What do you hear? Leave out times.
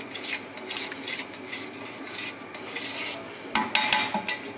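A metal spatula scrapes round the sides and bottom of a large aluminium pot of semolina halwa as it is stirred, in quick repeated strokes.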